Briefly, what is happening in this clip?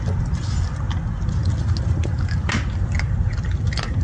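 A raccoon crunching dry pet kibble, in scattered bursts of short crackling chews, over a steady low background rumble.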